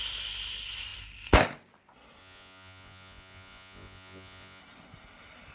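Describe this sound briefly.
Firecracker fuses sizzling on a wooden stump, broken by a few small pops.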